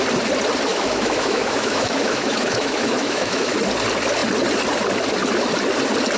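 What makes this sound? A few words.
stream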